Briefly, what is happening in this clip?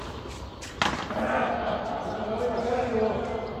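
A handball rally on a frontón: the ball struck by bare hands and smacking off the concrete wall and floor in sharp cracks at irregular intervals.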